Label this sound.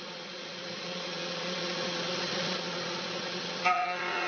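CNC router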